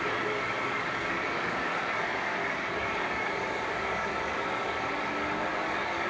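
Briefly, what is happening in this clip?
Huron MU 55 milling machine running.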